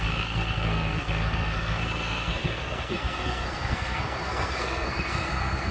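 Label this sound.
vehicle engine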